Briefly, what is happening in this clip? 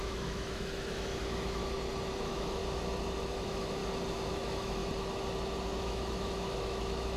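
Loud, steady machinery hum in a ship's engine room.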